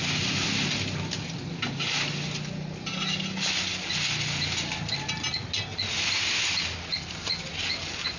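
Rustling, scraping and sharp clicking knocks as a man climbs a wooden ladder and handles a plastic water tank at its top. A faint high chirp repeats about twice a second in the second half.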